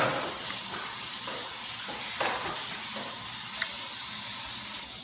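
Water running steadily from a tap, shut off abruptly near the end.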